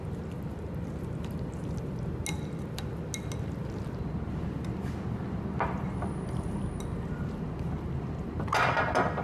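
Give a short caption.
Wooden chopsticks tapping and scraping against a ceramic bowl while mixing noodles in sauce: scattered light clicks.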